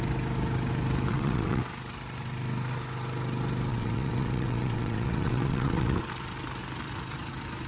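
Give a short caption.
Westinghouse iGen4500 inverter generator running steadily in a truck-mounted toolbox, with its ventilation fan, while a neighbouring truck's diesel APU runs alongside. The loudness drops suddenly a few times.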